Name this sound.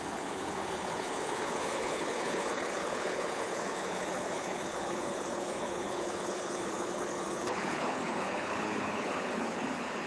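diesel train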